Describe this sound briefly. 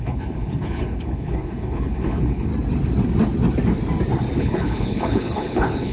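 LMS Stanier 8F 2-8-0 steam locomotive and its coaches running into a station, a low rumble growing louder as the train draws near and passes close by, with wheels clicking over the rail joints.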